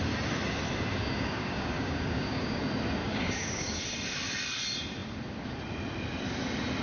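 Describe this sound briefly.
Double-stack intermodal freight train's container-laden well cars rolling steadily past, a continuous rumble of steel wheels on rail with thin high-pitched wheel squeal coming and going.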